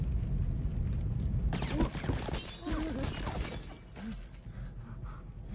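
A low rumble, then glass shattering about one and a half seconds in, with shards tinkling down for a couple of seconds before it quietens.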